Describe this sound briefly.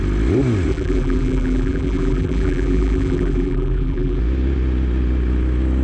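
BMW S1000RR inline-four sport bike engine running under way.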